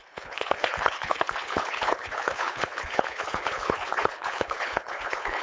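Audience applause in a hall: many hands clapping, starting suddenly and thinning a little near the end.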